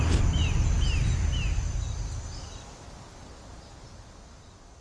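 A bird calling a quick run of short falling notes, about two a second, over a low rumble and forest ambience, with one sharp click just after the start. The whole sound fades away over the last three seconds.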